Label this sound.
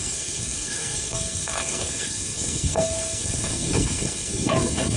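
metal clinks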